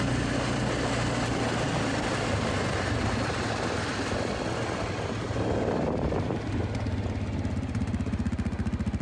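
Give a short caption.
ATV engine running steadily under way on a gravel road.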